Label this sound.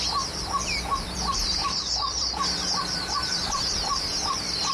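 bird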